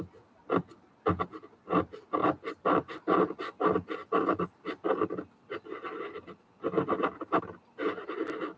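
Pastel pencil scratching on gesso-coated watercolour paper in short strokes, about two a second, then longer scrubbing strokes near the end.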